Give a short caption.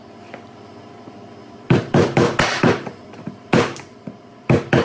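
Knife chopping through frozen duck breast onto a wooden cutting board.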